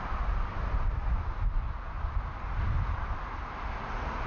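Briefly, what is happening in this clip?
Electric tram running through the stop.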